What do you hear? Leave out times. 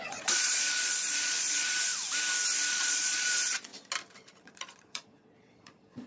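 Makita cordless drill boring into a clamped hardwood block, running in three long bursts with pauses between. The motor whine wavers in pitch in the first run and holds steady in the last.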